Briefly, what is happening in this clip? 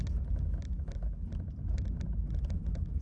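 Steady low rumble of a car on the move, heard from inside the cabin.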